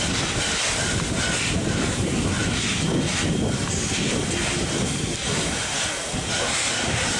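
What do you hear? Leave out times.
LNER A4 Pacific No. 4464 Bittern, a three-cylinder steam locomotive, moving slowly with its cylinder drain cocks open.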